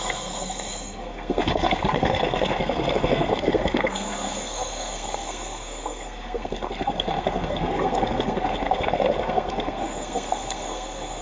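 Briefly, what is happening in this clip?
Scuba diver breathing underwater through a regulator.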